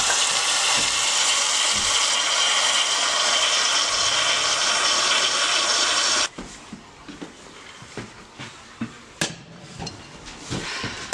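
Tap water running into a stainless steel saucepan, a steady loud rush that stops abruptly about six seconds in. After it come a few sharp knocks and clinks as the pot is handled, the loudest about three seconds later.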